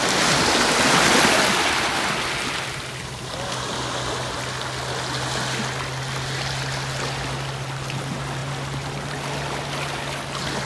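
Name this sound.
sea waves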